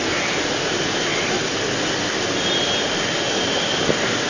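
Steady outdoor background hiss, like distant traffic, with a few faint short high tones and one sharp click near the end.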